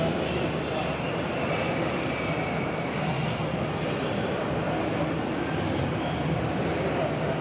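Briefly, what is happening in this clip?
A Pakistan Railways diesel train standing at the platform with its engine running: a steady hum under the noise of a busy station.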